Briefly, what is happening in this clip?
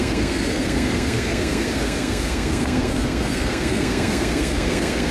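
Loud, steady rush of a 144-metre waterfall and the rocky river below it.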